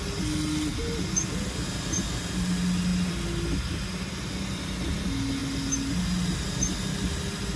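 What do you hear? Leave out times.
3D printer printing.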